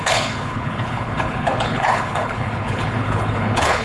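Light plastic clicks and knocks as a trimmed polycarbonate body shell is handled and pressed onto an RC buggy's chassis, a few separate taps over a low steady hum.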